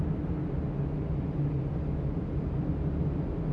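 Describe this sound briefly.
Steady low machinery hum with an even rushing noise over it, the ship's running machinery heard on deck at sea.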